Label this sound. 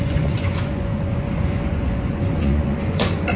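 clicks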